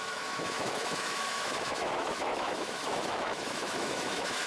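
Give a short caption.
Kubota DR575 five-row combine harvester running while cutting rice.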